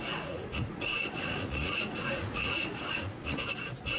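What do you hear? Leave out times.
Hacksaw with a fine-tooth blade cutting into a dark wooden block held in a vise, in steady back-and-forth rasping strokes.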